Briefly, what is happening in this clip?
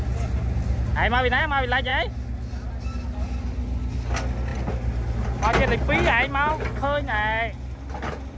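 Diesel engine of a CAT mini excavator running steadily while it digs mud.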